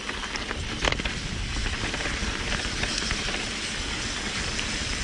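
Mountain bike rolling fast down a dirt trail: a steady rumble of knobby tyres on the ground with rattling and clicking from the bike, and a sharp knock about a second in.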